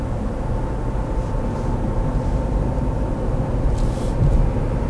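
Car driving, heard from inside the cabin: a steady low rumble of engine and road noise, with a faint steady drone above it and a brief hiss about four seconds in.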